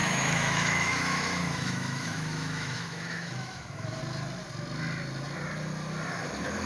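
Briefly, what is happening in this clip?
Motorcycle engine running as the bike is ridden back and forth over a pile of dried mustard stalks to thresh them.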